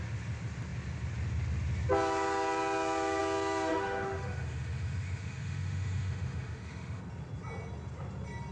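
Approaching diesel freight locomotive rumbling low. About two seconds in, its air horn sounds one long chord of several notes for about two seconds.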